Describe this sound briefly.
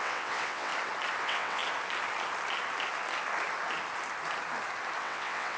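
Audience applauding after a piano piece.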